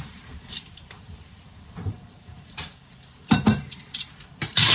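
Kitchen handling noises from a glass jar of flour with a plastic lid: a few faint clicks, then two short scraping bursts near the end, the second one the loudest.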